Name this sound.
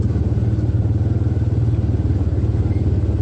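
ATV engine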